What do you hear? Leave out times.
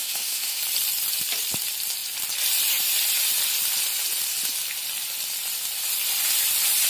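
Crushed garlic, cumin and mustard seeds sizzling in hot oil in a kadhai: a steady frying hiss of the tempering (phodni).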